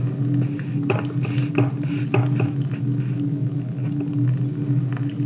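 Thin trickle of tap water falling onto a carbon steel knife blade over a sink, with irregular small splashes and drips, over a steady low hum.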